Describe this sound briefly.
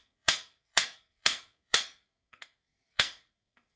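Hand hammer striking a steel monkey tool fitted over a hot bar's tenon on the anvil, driving it down to square up the tenon's shoulder.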